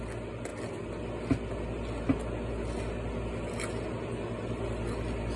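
Closed-mouth chewing of crunchy peanut butter cereal balls in milk over a steady low hum, with two sharp clicks, about one and two seconds in, from a spoon knocking the bowl.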